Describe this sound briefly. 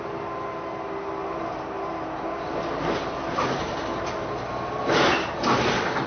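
Volvo B9TL double-decker bus's nine-litre six-cylinder diesel and gearbox running on the move, heard from the front of the lower deck, with a whine that glides in pitch and light rattles.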